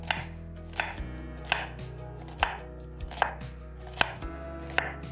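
Kitchen knife slicing a carrot into rounds on a wooden cutting board, each cut ending in a sharp knock of the blade on the board, about one every two-thirds of a second.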